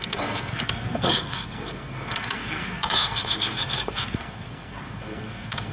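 Irregular clicks and scrapes of a computer keyboard being typed on and a handheld microphone being handled, the sharpest click about three seconds in.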